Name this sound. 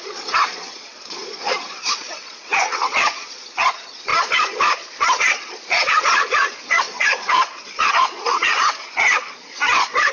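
dog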